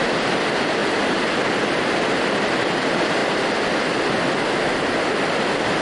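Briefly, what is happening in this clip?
Ocean surf: small waves washing onto a sandy beach, an even, steady hiss of water.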